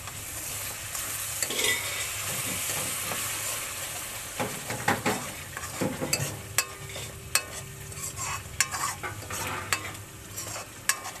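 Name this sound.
frying food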